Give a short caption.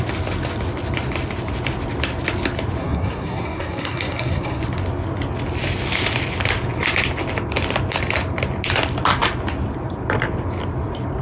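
Plastic seasoning packet crinkling as it is handled and its contents are sprinkled over a bowl of rice, with small clicks from the tableware. It comes in two busy stretches of sharp crackles, with a quieter spell between them.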